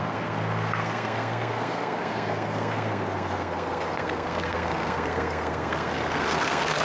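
Ford F-350 Super Duty pickup with a snow plow driving up and past close by: a steady engine hum and tyre noise that grow louder, loudest near the end as it goes by.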